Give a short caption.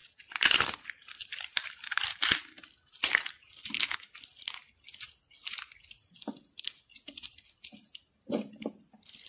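Brittle soap shavings being crushed and crumbled by hand, a run of irregular crisp crunches and crackles with brief pauses.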